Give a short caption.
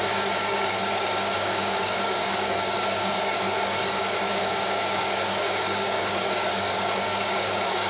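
Metal lathe running steadily at about 540 rpm under power feed, turning a tough, near-hard steel arbour on a final finishing pass. It gives a constant hum with a steady whine on top.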